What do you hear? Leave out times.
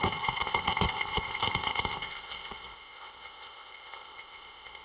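Green plastic saucer-style hamster wheel rattling and clicking on its central pivot as a dwarf hamster runs on it, in spells of quick clattering with quieter stretches between.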